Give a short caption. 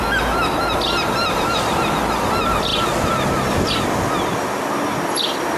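Birds calling.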